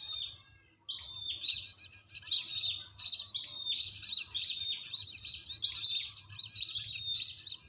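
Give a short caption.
Dense, noisy chatter of many small birds, high-pitched chirps and trills overlapping without pause, played as a bird-lure recording to draw small birds to lime sticks.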